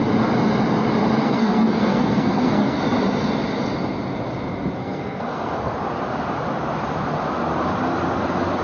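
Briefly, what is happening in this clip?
Container freight train wagons rolling past on the rails, a loud steady run of wheel-on-rail noise.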